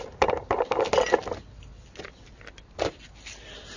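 Metal items being handled: a burst of metallic clinking and rattling for about a second and a half, then a single click about three seconds in.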